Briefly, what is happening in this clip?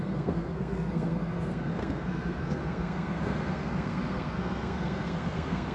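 Steady drone of city traffic from the streets below, with a low, even hum.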